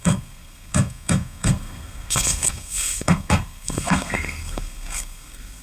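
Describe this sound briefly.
Handling of a DeLonghi cordless vacuum's removable battery pack and its charging base.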